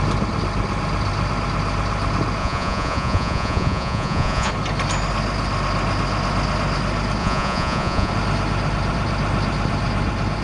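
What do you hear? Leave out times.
Caterpillar 3126 six-cylinder turbo diesel of a 1998 GMC C7500 truck idling steadily.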